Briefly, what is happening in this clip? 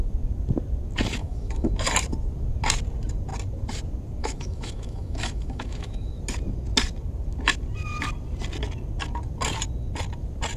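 A hoe blade scraping and chopping into dry, crumbly soil as a furrow is drawn in a garden bed.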